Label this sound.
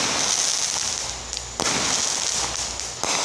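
fireworks cake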